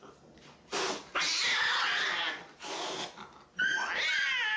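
Angry domestic cat hissing in three bursts, then breaking into a loud, wavering yowl just before the end.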